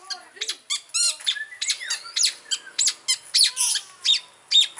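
Caged long-tailed shrike singing a fast, loud string of short, sharp notes and quick trills, several a second, with softer warbled notes mixed in.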